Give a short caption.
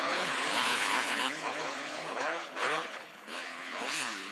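Two-stroke 250 cc motocross bikes, Honda CR250R and Kawasaki KX250, revving hard on the track. The engine pitch rises and falls over and over as the riders work the throttle and shift through corners and jumps.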